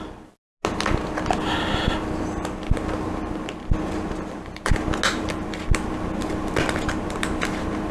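Hard plastic parts of a 1/6-scale model car seat being handled and pressed together, making a string of irregular sharp clicks and knocks over a faint steady hum.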